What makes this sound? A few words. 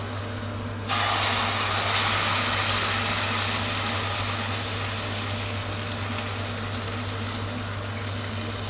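sizzling sauce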